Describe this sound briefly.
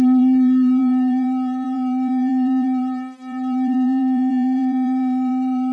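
Two Intellijel Dixie analogue oscillators playing triangle waves at nearly the same pitch, beating against each other.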